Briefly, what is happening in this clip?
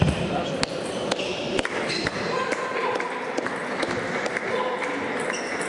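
Table tennis ball clicking back and forth off rackets and the table in repeated rallies, over a steady background chatter of many voices in a large sports hall.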